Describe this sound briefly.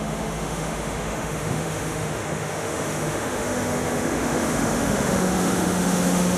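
Heavy diesel trucks with trailers approaching on a wet road, their engines getting steadily louder.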